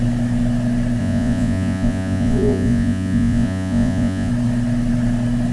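A steady hum from a motor or electrical appliance, unchanging throughout, with a faint short tone about two seconds in.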